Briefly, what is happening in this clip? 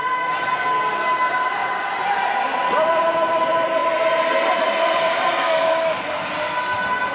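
A basketball being dribbled on a hard gym floor, with players' voices calling out across the hall.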